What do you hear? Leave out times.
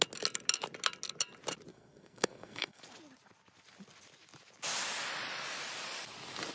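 Cooking and handling sounds at a cast-iron cauldron on a wood-burning stove: irregular metal scrapes, clicks and crackles.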